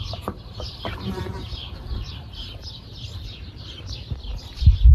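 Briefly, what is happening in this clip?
Small birds chirping quickly and continuously, faint and high-pitched.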